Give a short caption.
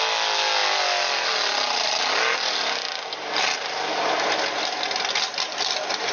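Gas-engined 4x4 pickup truck pulling a weight sled with its engine held at high revs.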